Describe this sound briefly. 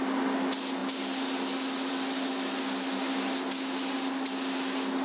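Paint spray gun hissing over a steady mechanical hum.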